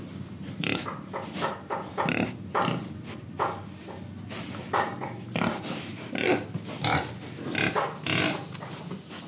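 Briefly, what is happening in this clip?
Young pigs grunting close to the microphone.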